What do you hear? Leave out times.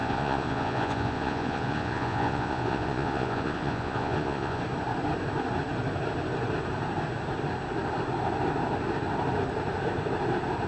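Steam locomotive working hard under heavy exhaust, a steady dense noise.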